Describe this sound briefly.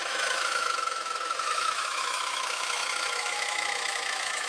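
Corded DeWalt reciprocating saw with a fresh blade cutting through an aluminum bicycle frame tube: a steady, loud rasping buzz of the blade in the metal.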